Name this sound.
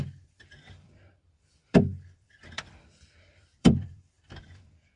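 knocking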